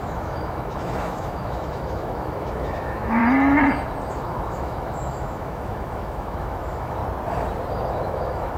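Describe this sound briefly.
Rural pasture ambience.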